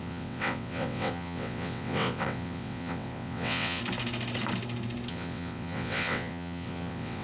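Needle-nose pliers clicking and scraping against the plastic handle housing and plug prong of a Black & Decker electric hedge trimmer as the prong is worked loose. There are a few sharp clicks, a scratchy stretch in the middle and a double click near the end, over a steady low hum.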